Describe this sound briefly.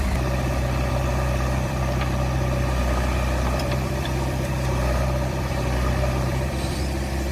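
Diesel engines of a JCB 3DX backhoe loader and a tractor running steadily while the backhoe digs and loads soil into the tractor trolley. The engine note changes a few times as the machine works, with a few sharp knocks.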